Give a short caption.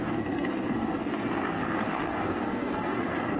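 A large military transport helicopter flying with an underslung load: a loud, steady rotor and turbine noise.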